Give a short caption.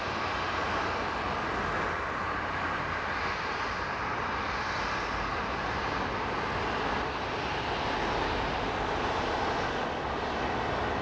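Boeing 747-451 airliner's four jet engines at approach power on landing approach: a steady, loud jet engine noise that neither rises nor falls much.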